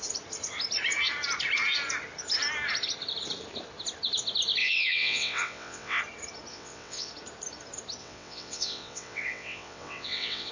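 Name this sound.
bird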